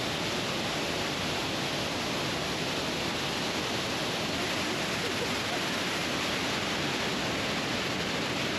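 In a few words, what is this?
stream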